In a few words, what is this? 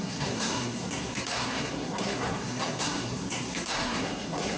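sizzling meat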